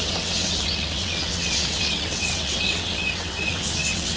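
A brooder full of guinea fowl keets peeping. From about a second in, one keet's short chirp repeats two or three times a second over the rest of the flock. A steady low hum runs underneath.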